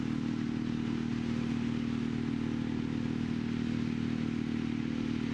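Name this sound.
wood chipper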